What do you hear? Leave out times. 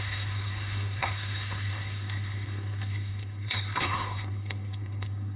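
Hot puff-pastry şöbiyet sizzling as cold sugar syrup is ladled over it; the hiss slowly dies away as the syrup soaks in. A few sharp clinks of the metal ladle against the glass dish.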